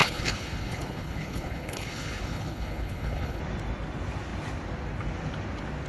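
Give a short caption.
Steady low background rumble.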